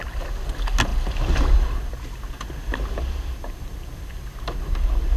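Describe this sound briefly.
Plastic Pelican kayak being paddled and pushed through shallow water full of logs and branches: irregular paddle splashes and sharp knocks of the paddle and hull against wood. Low wind rumble sits on the microphone throughout.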